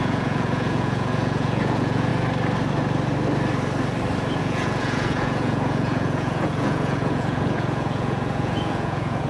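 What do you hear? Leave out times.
Small commuter motorcycle engine running steadily while riding at low speed, heard from the rider's seat.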